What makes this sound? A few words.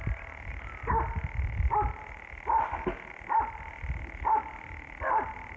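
dog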